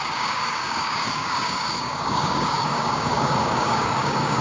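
Dassault Mirage 2000 fighter's jet engine running at low power on the runway: a steady whine over a rumble, with a thin high tone. It grows a little louder from about halfway through.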